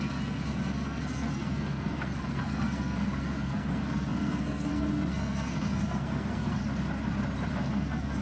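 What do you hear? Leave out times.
Engines of a small Mitsubishi BD2J bulldozer and a single-drum road roller running together at a steady working pace as the dozer pushes dirt, growing slightly louder as the roller draws closer.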